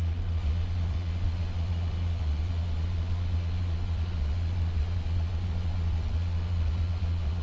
Soundscapes > Urban
Driving In A Vintage Taxi - Cuba on the way to Vinales
Taxi, Cuba, Vinales, A, way, Driving, Vintage, In